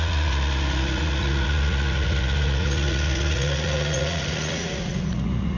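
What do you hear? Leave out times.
Diesel engine of heavy construction equipment running steadily.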